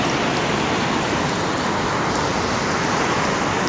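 Steady wash of surf breaking on the beach mixed with strong wind noise.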